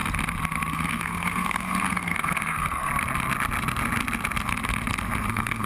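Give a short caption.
Racing kart engine heard from on board at speed, its note climbing and dropping a few times as the kart accelerates out of corners and slows into the next.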